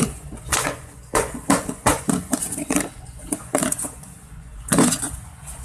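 Plastic storage boxes and tubs being handled on a tiled floor: a dozen or so irregular sharp clicks and knocks of hard plastic, with a quick cluster of them about four and a half seconds in.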